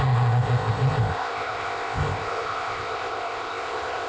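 Milo v1.5 mini CNC mill's stepper-driven axes moving the table into position for touch probing: a steady low hum that cuts off suddenly about a third of the way in, then a brief second move about two seconds in.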